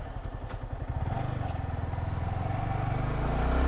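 Motorcycle engine running at low revs, its firing pulses steady, growing louder toward the end.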